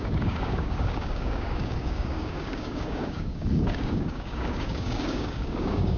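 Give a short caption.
Polygon Siskiu T7 mountain bike's tyres rolling over a trail thick with leaves and sticks, a continuous rushing noise with scattered short crackles and knocks, mixed with wind buffeting the microphone.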